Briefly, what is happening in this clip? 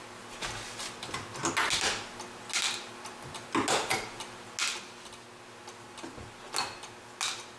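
Staples being pried and pulled out of a wooden pool table rail with a screwdriver and pliers: irregular sharp metallic clicks and snaps, a few of them much louder.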